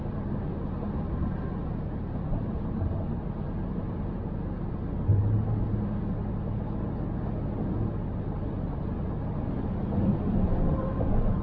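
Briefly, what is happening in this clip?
Steady road and engine noise of a car driving, as picked up by a dash camera.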